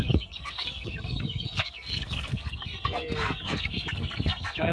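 A crowd of young chickens peeping continuously, many short falling chirps overlapping, as they are handled in a wire cage. Knocks and rustling from the handling sound underneath.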